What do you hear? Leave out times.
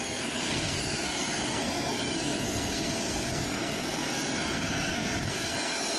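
Boeing 737 Classic's twin CFM56 turbofan engines running at low taxi power: a steady jet rush and rumble with a faint high whine on top.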